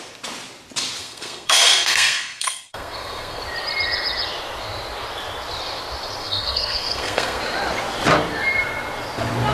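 A short loud rustling clatter, typical of a door or of someone moving about, that cuts off suddenly about two and a half seconds in. It is followed by steady outdoor background hiss with a few faint high chirps and a single knock near the end.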